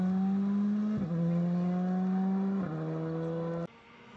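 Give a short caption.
Rally cars accelerating hard through the gears. The engine note climbs and drops back at each upshift, in several short passes cut one after another.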